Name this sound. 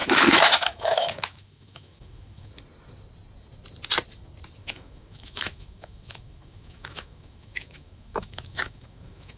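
plastic tray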